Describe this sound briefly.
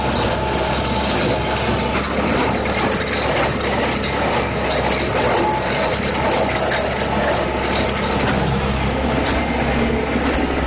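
A tractor engine running steadily under load while driving a New Holland small square baler through its PTO shaft, with the baler's knocks and rattles as it picks up and packs hay.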